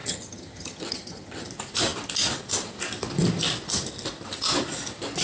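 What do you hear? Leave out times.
Two people eating biryani by hand.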